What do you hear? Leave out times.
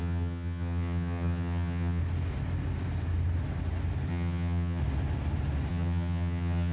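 Vehicle engine and road noise heard from inside the cab while driving.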